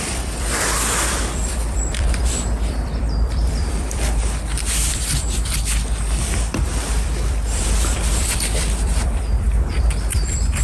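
Footsteps crunching through dry leaf litter and twigs on a forest floor, with scattered crackles and snaps over a steady low rumble.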